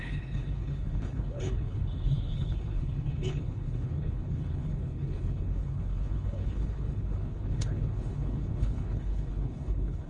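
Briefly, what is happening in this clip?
Steady low rumble of road and engine noise inside a car's cabin while it is driven.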